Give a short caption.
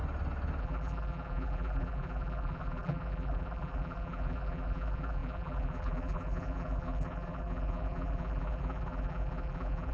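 Fishing boat's engine idling steadily.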